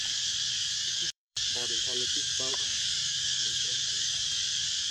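Steady high insect drone of crickets or cicadas, with a few faint, short, pitched calls in quick runs. The sound cuts out completely for a moment about a second in.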